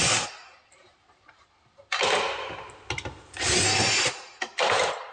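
Cordless drill-driver with a Torx T27 bit backing out the screws that hold a car's door trim panel, running in several short bursts with pauses between.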